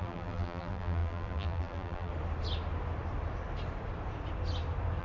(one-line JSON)
{"title": "4 Ailsa st", "date": "2011-02-01 06:36:00", "description": "8:00am, the soundscape in my backyard", "latitude": "-37.87", "longitude": "144.76", "altitude": "13", "timezone": "Australia/Melbourne"}